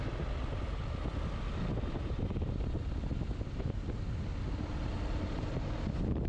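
Wind buffeting the microphone: a steady, wavering rumble.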